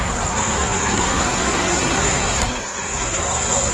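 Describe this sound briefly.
John Deere tractor engine idling steadily.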